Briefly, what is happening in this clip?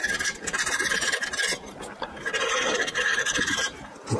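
320-grit sandpaper being wrapped around a small dowel, with rustling and scraping.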